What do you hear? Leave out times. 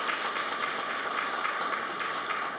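Audience applauding in a room.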